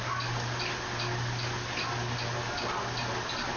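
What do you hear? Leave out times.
Hampton Bay Miramar ceiling fan running on medium speed.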